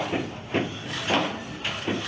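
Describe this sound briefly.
Hand scrapers chipping barnacles and shells off a ship's hull.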